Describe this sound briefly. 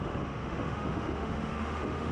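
A Sterling refuse truck's Cummins 5.9-litre inline-six diesel running, with a few short hisses or clicks along the way.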